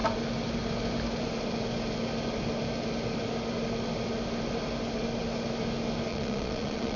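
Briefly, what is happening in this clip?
JVC JDE2042M10-1 2.5-inch hard drive's heads seeking, heard as clicking and chattering over a steady hum.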